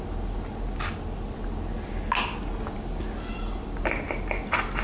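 Close-miked eating with the fingers: soft squishes and clicks as rice and curry are mixed and picked up, then a quick run of wet lip smacks and chewing clicks near the end as food goes into the mouth. A steady low hum runs underneath.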